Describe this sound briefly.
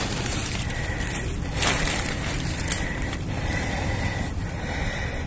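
Irregular rustling and crackling of dry leaf litter being disturbed.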